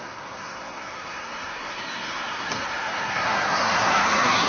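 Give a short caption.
1927 Rolls-Royce 20 HP's six-cylinder engine and running gear as the car drives by on the road. The sound swells as the car nears and passes.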